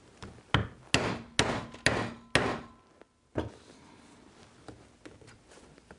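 Leather hole punch struck with a mallet, driving through belt leather into a poly cutting board: five sharp blows in quick succession, then one more about a second later.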